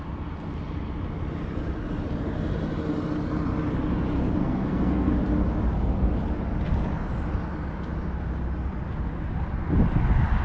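A motor vehicle's engine passing outdoors: a low hum that swells towards the middle and then eases. There are a few knocks near the end.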